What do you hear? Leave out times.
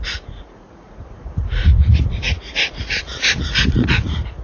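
A Schipperke dog panting in quick, short breaths.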